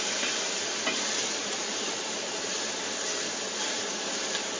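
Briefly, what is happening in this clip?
Italian sausage meat sizzling steadily as it fries in a large metal pot, with a spoon stirring it and clinking against the pot a few times.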